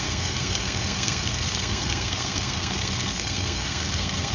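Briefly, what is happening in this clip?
Vegetables frying in a pan on the stove: a steady, unbroken sizzle with a low rumble underneath.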